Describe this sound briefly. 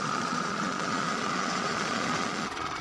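Diesel engine running steadily after its fuel filter and fuel line were bled of air, the cure for its hard starting.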